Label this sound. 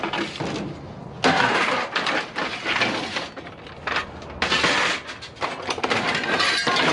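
scrap aluminum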